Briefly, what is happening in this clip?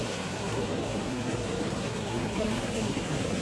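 Loud, steady rush of churning white water close by, with a few faint knocks of a parang blade against the rock.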